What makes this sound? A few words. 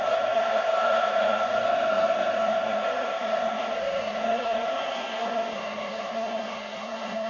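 drone motor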